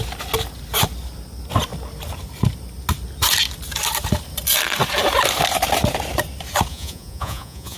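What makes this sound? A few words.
bamboo cutting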